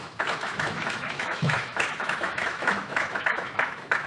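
Audience applauding, thinning out and dying away near the end.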